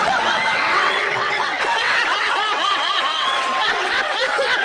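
A studio audience and a man laughing hard together, many voices at once, with hands clapping.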